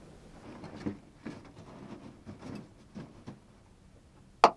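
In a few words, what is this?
wood knocking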